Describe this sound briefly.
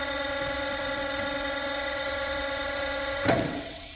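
Bomar STG 260 GA automatic bandsaw for metal humming steadily as it runs on after cutting.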